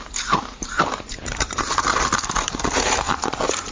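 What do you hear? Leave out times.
Close-miked crunching and chewing of refrozen freezer frost: a dense, continuous stream of crisp crunches and crackles as the icy frost is bitten and chewed.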